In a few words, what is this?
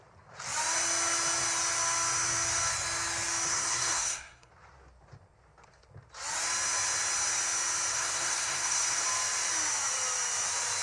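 drill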